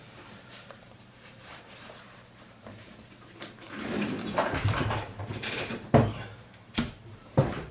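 A person settling in at a computer desk: quiet shuffling, then louder rustling and shifting as he sits down about three and a half seconds in, followed by four sharp knocks or thumps near the end.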